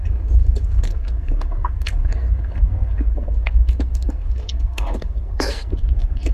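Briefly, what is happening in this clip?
Close-miked mouth sounds of eating a soft cream cake topped with dragon fruit: chewing and wet lip-smacking in many small clicks.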